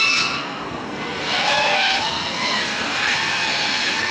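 FPV quadcopter's motors and props whining, the pitch rising and falling several times as the throttle is worked.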